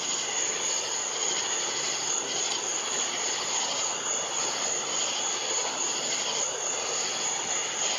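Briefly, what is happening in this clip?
Steady outdoor night ambience: a constant high, shrill pulsing tone over an even hiss.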